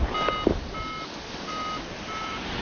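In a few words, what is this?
variometer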